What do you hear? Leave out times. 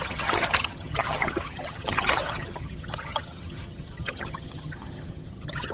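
Grass and weeds rustling and crackling as they are pushed aside and handled, in irregular bursts with a few sharp clicks.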